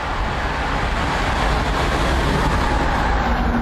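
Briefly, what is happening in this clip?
Electric locomotive passing at speed.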